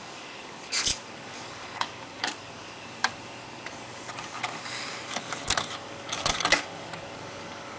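Panasonic UJ-845 slot-loading DVD drive taking in a CD: a few separate clicks as the disc is fed into the slot, then a denser run of clicking and mechanical rattle as the drive draws it in, ending in two sharp knocks. A steady computer hum runs underneath.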